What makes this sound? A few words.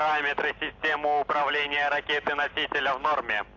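speech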